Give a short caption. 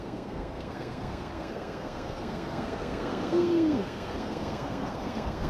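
Ocean waves breaking and washing over the jetty's boulders, rising and falling in slow surges, with wind buffeting the microphone.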